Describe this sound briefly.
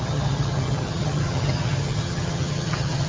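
Steam locomotive D14 10 standing at the platform under steam: a steady low hum over a constant hiss.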